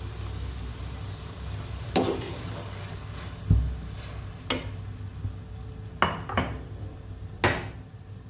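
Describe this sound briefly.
Metal slotted spatula stirring a sizzling mixture of ghee, yogurt, tomatoes and fried onions in an aluminium pot. It scrapes steadily.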